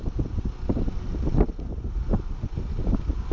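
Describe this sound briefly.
Royal Enfield Himalayan single-cylinder motorcycle engine running at riding speed, with wind buffeting the microphone.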